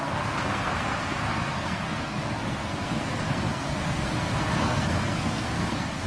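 Ocean waves breaking and churning: a steady rushing roar of surf with a low rumble, swelling a little about four and a half seconds in.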